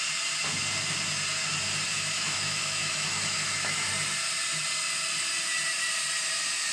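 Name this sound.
washing machine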